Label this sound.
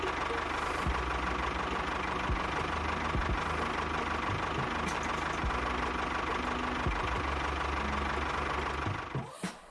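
tractor engine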